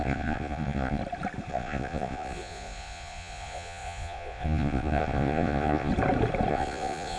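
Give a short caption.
Scuba regulator breathing heard underwater.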